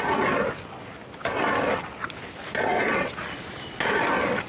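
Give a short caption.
Long-handled metal ladle scraping and turning thick carrot halwa in a large metal uruli, with a couple of light clinks.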